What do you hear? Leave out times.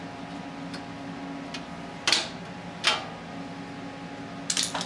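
Aviation snips cutting the thin sheet-steel flange of an engine valley pan: small snipping clicks.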